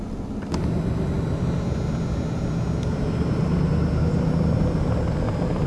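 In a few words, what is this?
vehicle engine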